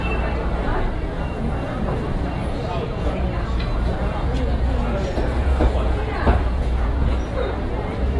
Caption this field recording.
Walking in the traditional market